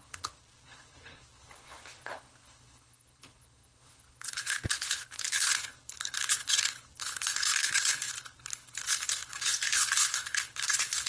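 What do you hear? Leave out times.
Square-1 puzzle being turned fast by hand.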